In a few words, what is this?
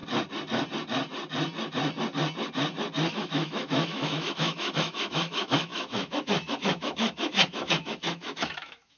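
hand saw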